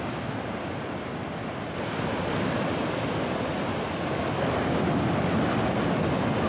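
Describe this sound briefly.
Ocean surf breaking and washing up a sandy beach: a steady rush that swells louder a few times as waves come in.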